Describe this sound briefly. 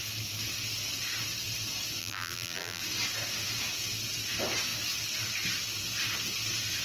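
Okra and chickpea-flour batter frying in a little oil in the cups of a cavity pan: a steady sizzle.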